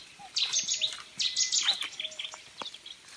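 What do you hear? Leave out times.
Several birds calling and chirping, a busy mix of short high calls and quick rising and falling notes, with a few short lower notes now and then.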